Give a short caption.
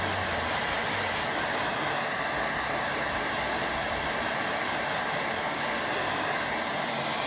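Turbo Power 2200 handheld hair dryer running steadily at full blow, drying wet watercolour paint on paper.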